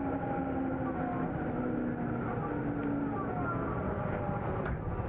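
Running noise inside a JR East 205 series 3100 subseries motor car: the MT61 traction motors and gears whine in several steady, slowly shifting tones over a deep rumble of wheels on rail. A single sharp click comes about four and a half seconds in.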